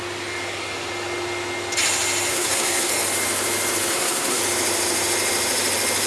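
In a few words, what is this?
drum sander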